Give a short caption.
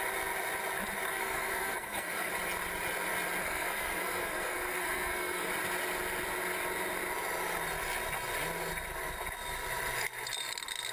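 Locost Seven-style race car's engine running hard at high revs, heard from the open cockpit. Its pitch climbs and drops with throttle and gear changes.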